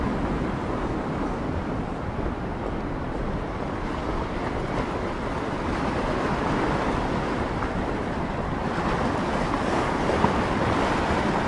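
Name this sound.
ocean waves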